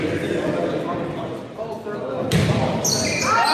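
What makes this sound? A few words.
whistle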